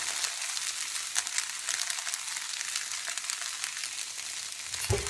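Soaked sago pearls and potato cubes sizzling in oil in a nonstick pan, a steady crackling hiss with fine pops. A brief low thump about four and a half seconds in.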